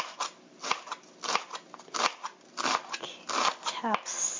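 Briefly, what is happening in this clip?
Chef's knife chopping a halved, scored onion into dice on a plastic cutting board.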